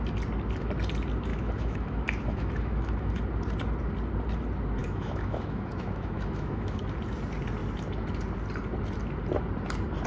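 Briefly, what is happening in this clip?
A small curly-coated dog eating diced chicken and carrot from a plate: soft chewing and mouthing of the food, with scattered sharp clicks.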